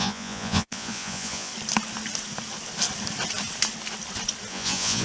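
Footsteps and rustling through dry grass and undergrowth, with scattered irregular crackles and twig snaps.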